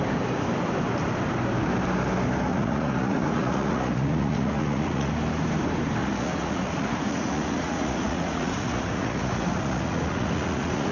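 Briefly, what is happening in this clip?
Busy city street traffic: a steady wash of car and road noise.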